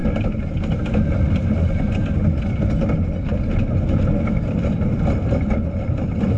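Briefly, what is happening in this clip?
Small locomotive running slowly along the track, heard from close on its body: a steady mechanical running noise with a low rumble.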